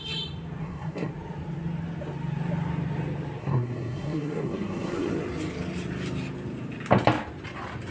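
A motor vehicle engine running in the background, building to its loudest in the middle and then fading away. Two sharp knocks come near the end.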